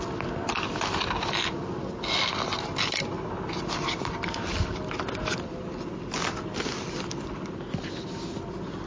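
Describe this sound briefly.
A small cardboard toy box, a plastic capsule and a folded paper leaflet being handled.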